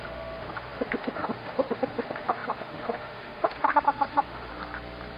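Chickens clucking: a string of short clucks between about a half and two and a half seconds in, then a quicker, higher-pitched run of clucks about three and a half seconds in, over a faint steady hum.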